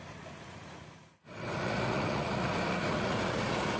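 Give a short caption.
Sonalika DI 750 tractor's diesel engine running steadily while driving a rear rotavator through flooded, muddy ground.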